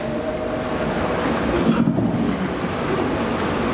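A steady, loud rushing noise with no clear pitch or rhythm fills a pause in a man's speech.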